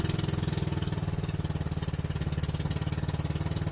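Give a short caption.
Motorized outrigger boat's engine running steadily under way, with a constant hiss of wind and rushing water.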